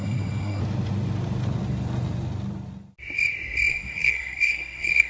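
A steady low rumble of the Cessna 400's engine heard in the cabin on the landing roll. It cuts off about three seconds in and gives way to insects chirping: a high, even trill that pulses about twice a second.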